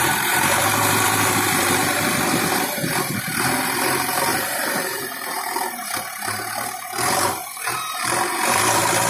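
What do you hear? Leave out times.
JCB 3DX backhoe loader's diesel engine running under load as the backhoe digs, with rattling from the machine.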